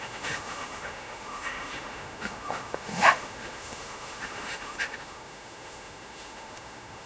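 Dogs close by, with a faint thin whine through the first half and one short, sharp, noisy snort a little over two and a half seconds in.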